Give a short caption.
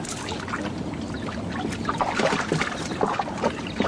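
Wet fishing net hauled by hand over the side of a wooden rowboat: water pours and trickles off the mesh, with irregular knocks and rustles as the net drags over the gunwale.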